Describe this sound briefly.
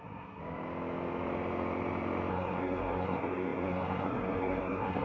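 Quad bike engines running steadily while riding over sand, under heavy rushing wind noise on the microphone. The sound changes abruptly several times, the wind dropping away for stretches and leaving the engine tone clearer.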